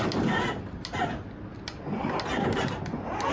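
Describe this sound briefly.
Electric drive motors and gearboxes of a kids' 4x4 ride-on jeep running in a few short bursts as it is driven by remote control, with some sharp clicks between them.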